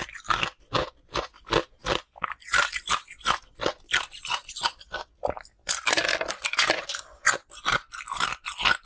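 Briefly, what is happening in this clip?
Close-miked crunching and chewing of hard ice cubes.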